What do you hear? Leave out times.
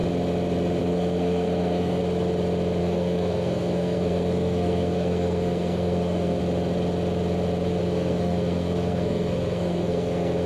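Van's RV light aircraft's piston engine and propeller running steadily in cruise, heard from inside the cockpit as an even drone.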